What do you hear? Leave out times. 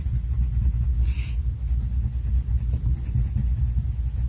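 A white colored pencil scratching and rubbing on coloring-book paper in continuous, faint strokes, layering white over blue to lighten and blend it. A steady low hum runs underneath, with a few faint knocks.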